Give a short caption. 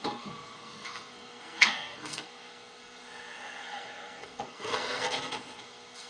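Metal parts being worked off a picture tube's neck inside a wooden TV cabinet as the ion-trap magnet and mounting hardware are removed.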